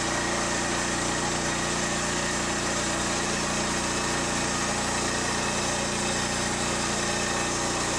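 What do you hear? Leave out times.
Petrol engine of a Pascal Metal portable band sawmill running steadily under load as the band blade cuts lengthwise through a log.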